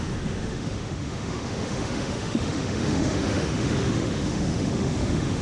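Loud, steady rush of wind buffeting the microphone, with sea surf washing on the rocks underneath.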